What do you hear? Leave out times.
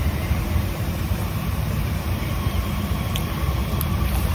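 Steady low background rumble with no clear pitch.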